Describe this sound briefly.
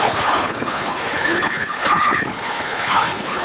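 High, wavering voices of riders calling out over the steady rushing noise of a moving amusement park ride.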